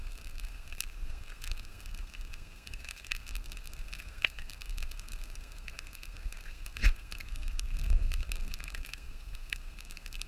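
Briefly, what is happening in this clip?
Rubbing and handling noise from a camera strapped to a husky's back as the dog moves in snow.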